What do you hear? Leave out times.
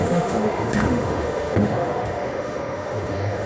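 Three sharp knocks over a steady hum.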